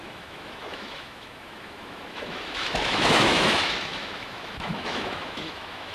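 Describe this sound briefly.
Rushing river water running steadily.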